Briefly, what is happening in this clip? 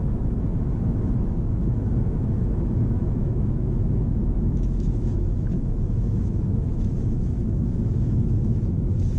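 In-cabin sound of a 2013 Volkswagen Passat's 2.0 TDI four-cylinder turbodiesel on the move: a steady low engine drone under tyre and road rumble.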